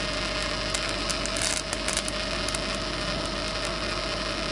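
High-voltage sparks from an ignition coil snapping across the gap between a phase-tester screwdriver's tip and a grounded wire: a run of sharp crackling snaps between about one and three seconds in, over a steady electrical buzz.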